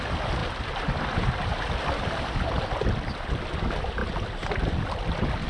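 Water rushing and splashing along the hull of a Catalina Capri 22 sailboat moving under sail, with no engine running. Steady wind buffets the microphone with a low rumble throughout.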